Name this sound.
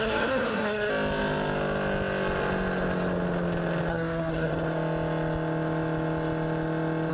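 race car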